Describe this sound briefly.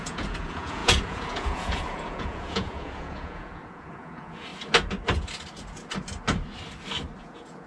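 Sharp clicks and knocks with handling scrapes as a built-in oven's door is worked into place.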